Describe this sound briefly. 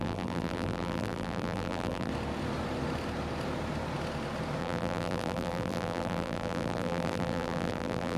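Scania N230UD double-decker bus heard from the upper deck while driving, its five-cylinder diesel engine and road noise running steadily.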